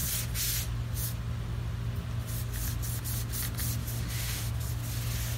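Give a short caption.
Foam brush swishing across paper in a run of short strokes, laying on wet acrylic paint, over a steady low hum.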